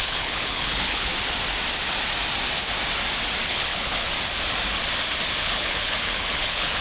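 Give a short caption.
Cicadas calling in a chorus.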